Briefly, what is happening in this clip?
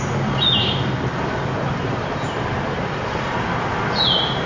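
Birds chirping.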